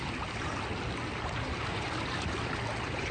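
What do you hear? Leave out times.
Small waves lapping and trickling against a rocky lakeshore, faint and steady.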